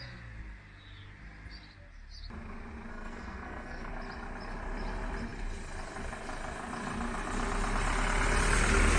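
Ford Transit recovery truck's engine running as it drives toward the listener, growing steadily louder as it approaches.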